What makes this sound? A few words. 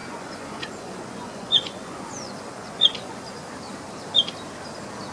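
bluethroat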